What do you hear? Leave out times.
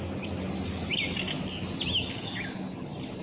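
Birds chirping in the background.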